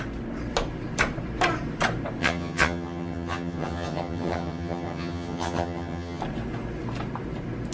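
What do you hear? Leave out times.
Runny, glossy pink slime poked and squished by fingers, giving many irregular wet clicks and pops over a steady low background hum.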